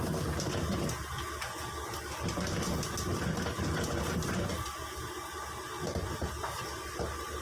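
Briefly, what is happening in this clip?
Steady roar of a commercial kitchen's gas wok range.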